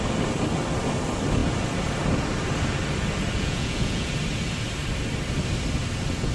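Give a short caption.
Storm sound of a rough sea.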